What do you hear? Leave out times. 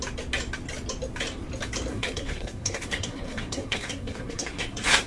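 Kienzle wag-on-the-wall clock's weight-driven movement ticking steadily, each beat of the escapement an even, sharp click.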